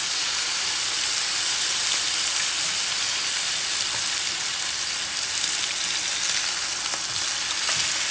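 Lobster tails, tiger shrimp and salmon fillet frying in olive oil in a skillet: a steady sizzle.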